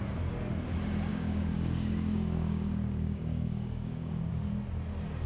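A motor vehicle engine running steadily with a low hum, over street traffic noise.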